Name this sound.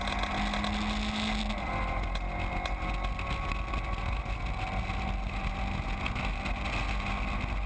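car engine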